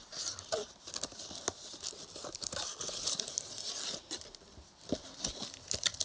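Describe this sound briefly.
Cardboard box and wrapped baseball card packs being handled: paper and plastic crinkling and rustling, with many light clicks and taps.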